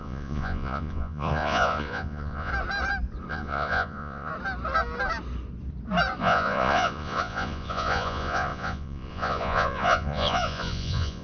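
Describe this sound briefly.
Canada geese honking.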